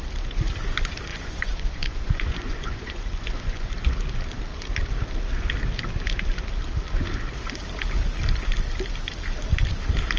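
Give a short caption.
Underwater ambience heard through a submerged camera: a steady low rumble of moving water, with scattered faint clicks and crackles throughout.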